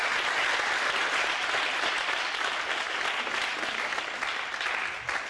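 Audience applauding: dense, steady clapping from a large crowd that begins to die away near the end.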